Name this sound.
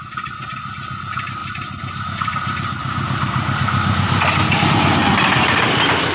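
train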